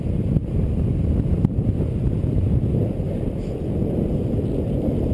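Low, steady rumble of inline skate wheels rolling over an asphalt path, mixed with wind buffeting the microphone, with two faint clicks about a second and a second in.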